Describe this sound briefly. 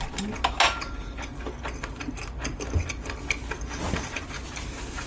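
Eating at a table: scattered quiet clicks and taps of metal chopsticks against bowls and dishes.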